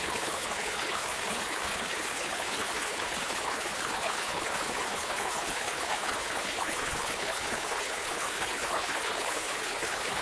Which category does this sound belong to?
Soundscapes > Nature